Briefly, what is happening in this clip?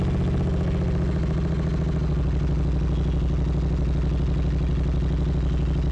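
Royal Enfield Interceptor 650's parallel-twin engine heard loud at its twin exhausts.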